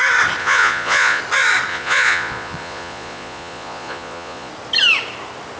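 Steller's jay giving a run of about six harsh, rasping calls, about two a second, followed a couple of seconds later by one short falling call.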